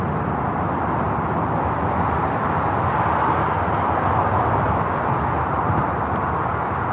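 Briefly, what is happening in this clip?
Steady evening chorus of insects: a constant high-pitched shrill over an even background hiss, swelling slightly.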